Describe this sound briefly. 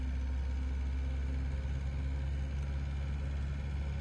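Vehicle engine running with a steady low drone.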